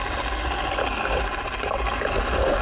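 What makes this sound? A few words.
underwater water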